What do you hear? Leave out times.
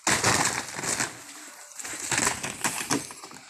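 Sheets of scrap plywood thrown down onto a heap, landing in several loud clattering crashes.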